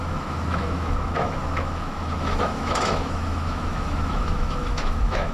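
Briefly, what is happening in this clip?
Heavy diesel construction machinery running steadily, led by a LiuGong motor grader's engine: a low rumble with a steady high whine and a few sharp clanks.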